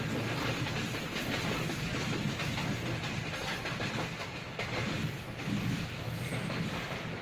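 Passenger train coach running on the rails, heard from inside the carriage: a loud, steady rumble of the wheels with irregular clacks over the rail joints.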